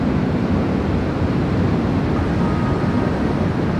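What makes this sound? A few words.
river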